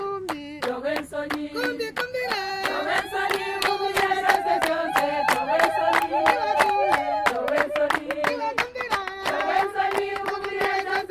Simatelele, Binga, Zimbabwe - Let's work and stand on our own feet...
The women of Zubo's Simatelele Women's Forum are singing and dancing after a forum meting... they encourage each other and other women to stand on their own feed, economically; not just expecting their husbands to care for them...
Zubo Trust is a women’s organization bringing women together for self-empowerment.